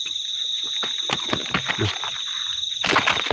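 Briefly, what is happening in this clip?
Steady chorus of night insects such as crickets, several high continuous trills at once, with scattered knocks and rustles of handling.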